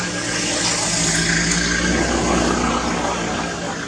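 A steady engine drone passing by, growing louder toward the middle and fading near the end.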